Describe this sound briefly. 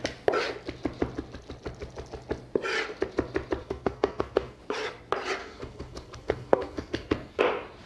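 Chef's knife rapidly dicing roasted red pepper on a cutting board.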